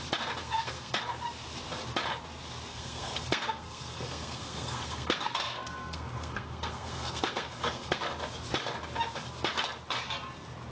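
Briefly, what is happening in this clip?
Fried rice being stir-fried in a wok: a metal ladle knocking and scraping against the wok many times over a steady sizzle, with a steady low hum underneath.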